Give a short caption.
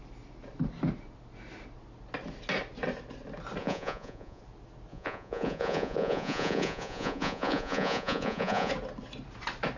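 Handling a mushroom table lamp and its cardboard box and paper packaging: scattered knocks and taps as the shade and parts are picked up and set down on the desk.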